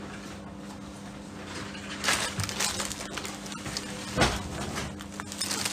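Plastic wrapping crinkling and rustling as clothes are handled and folded, starting about two seconds in, with a soft thump about halfway through. A steady low hum runs underneath.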